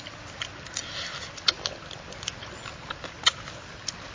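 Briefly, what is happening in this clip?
Cooked prawn shells crackling and snapping as they are peeled apart by hand: a steady scatter of sharp little clicks and crunches.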